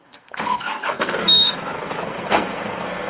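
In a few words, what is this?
tractor engine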